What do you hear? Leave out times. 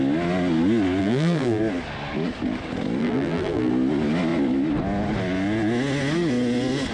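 Dirt bike engine at race pace, picked up close by a helmet-mounted camera, revving up and down over and over as the throttle is opened and closed.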